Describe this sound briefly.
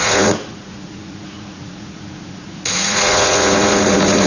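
High-voltage arc from a 2 kV microwave oven transformer power supply, struck between its output lead and an insulated probe.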